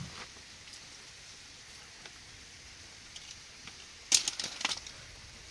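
A soft thump at the start, then a brief cluster of sharp crackles and clicks about four and a half seconds in, over a quiet background.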